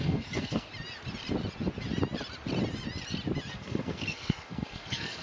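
A flock of terns calling, with many short, harsh, overlapping cries that bend up and down in pitch, over an irregular low rumble.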